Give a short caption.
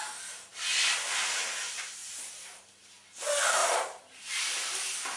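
A large latex balloon being blown up by mouth.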